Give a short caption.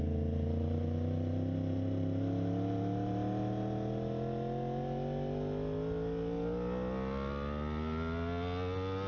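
2016 Yamaha R1's crossplane inline-four, with a cat-delete exhaust, under hard riding on track.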